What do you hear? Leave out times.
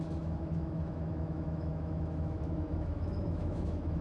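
Scania DC9 nine-litre six-cylinder diesel engine of a Scania K94UB bus running under way, heard from inside the bus along with steady road noise.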